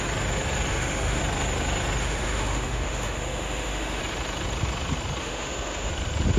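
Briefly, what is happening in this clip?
Mercedes-Benz Actros 1843 tractor unit's 12.8-litre straight-six diesel idling steadily.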